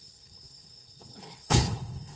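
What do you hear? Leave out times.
Oil palm fruit bunches landing in a truck's cargo bed as they are tossed up.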